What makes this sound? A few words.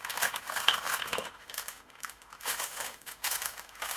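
plastic bag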